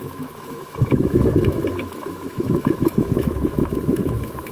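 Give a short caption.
Air bubbles heard underwater, bubbling in two long bursts.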